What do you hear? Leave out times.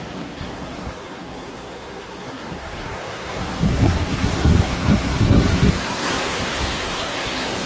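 Sea surf breaking on rocks and washing onto a cobble beach, swelling and easing with each wave. Gusts of wind buffet the microphone several times.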